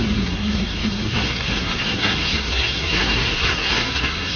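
Aerial cable car cabin passing overhead on its ropes: a steady whirring rumble with a low hum and a faint high tone that pulses on and off.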